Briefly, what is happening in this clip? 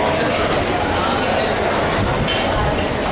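Indistinct chatter of many people over a steady background noise, with no single voice standing out.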